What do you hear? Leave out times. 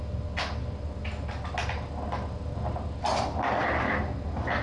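Kitten batting at a hard plastic cat toy: a run of irregular knocks and clattering rattles.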